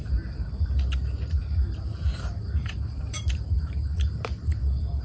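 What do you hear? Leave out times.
Eating at the table.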